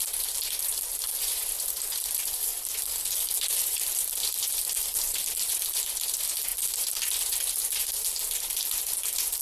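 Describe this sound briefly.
Steady gentle rain: a dense, even patter of fine drops with no thunder.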